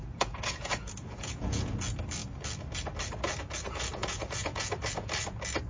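Ratcheting combination wrench clicking as it tightens the nut on a battery terminal post: a fast, slightly uneven run of sharp ratchet clicks that stops just before the end.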